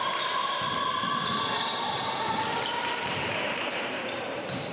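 Basketball being played on an indoor court: many short sneaker squeaks on the floor and the ball bouncing, with a sharp knock near the end.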